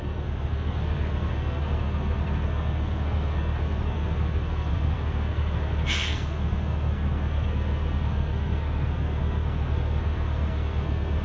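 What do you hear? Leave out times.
Heavy diesel truck engine idling steadily.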